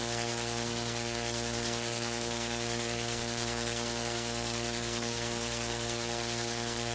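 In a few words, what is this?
mains hum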